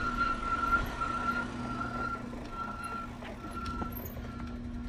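E-bike brakes squealing as the bike slows to a stop: one steady high squeal that breaks into shorter squeaks about two seconds in and fades out near the end. Brake cleaner has not cured the squeak.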